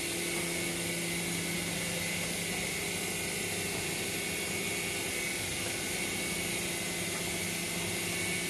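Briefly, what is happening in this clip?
Wohlenberg Golf 18 sheet-gathering machine running at steady speed: a constant mechanical hum with a few held tones over an even hiss.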